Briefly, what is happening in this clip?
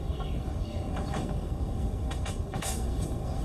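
Light clicks and taps of small metal and plastic parts being handled and fitted while a string trimmer is put back together.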